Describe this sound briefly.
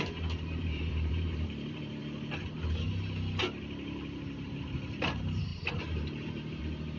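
Kubota D722 three-cylinder diesel on a small mini excavator running steadily while the boom, arm and swing are worked.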